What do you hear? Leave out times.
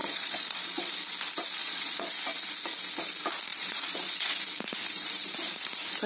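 Curry leaves, garlic and chillies sizzling in hot oil in a nonstick frying pan, stirred with a wooden spatula that scrapes and taps now and then.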